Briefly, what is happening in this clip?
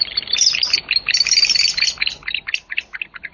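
Barn owls giving a rapid, harsh series of chittering calls during a squabble over the perch.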